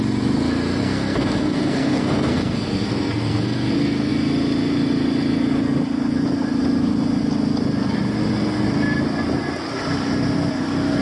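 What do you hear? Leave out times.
An automatic ATV's engine running steadily under way.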